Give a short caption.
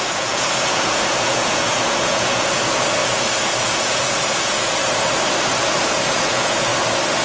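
Steady rushing noise of a Kfir fighter jet in flight, heard inside the cockpit, with no change in level or pitch.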